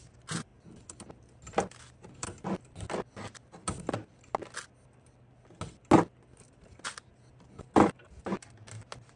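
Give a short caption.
Many short, sharp, irregular metal taps and clinks: a small hammer tapping blind rivets down into a steel bushing held in a bench vise, and needle-nose pliers pulling out the rivet mandrels.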